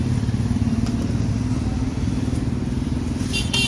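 Small motor vehicle engine idling with a steady low throb, and a brief high-pitched sound near the end.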